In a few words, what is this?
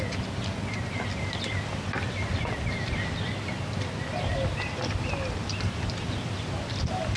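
birds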